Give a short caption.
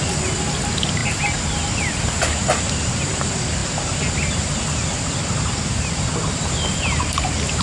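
Rural outdoor ambience: a steady low background rumble and hiss under a constant thin high tone, with scattered short bird chirps and a few faint clicks.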